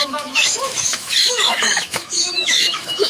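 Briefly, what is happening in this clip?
Sooty-headed bulbul nestlings giving rapid, high squeaky begging calls, the sound of hungry chicks asking to be fed.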